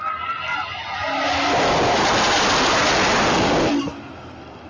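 Drag racing cars launching and running down the strip at full throttle: a very loud engine noise that builds over about a second and a half, holds for about two seconds, then drops off sharply just over three and a half seconds in.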